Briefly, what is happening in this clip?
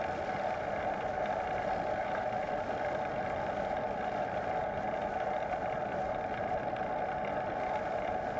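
Steady hum from the bike as it rides along, an even, unchanging drone with no rises or falls in pitch or loudness.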